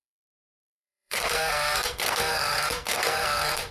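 A small mechanism whirring in three short runs of under a second each, a slightly wavering whine broken by sharp clicks between the runs. It starts about a second in.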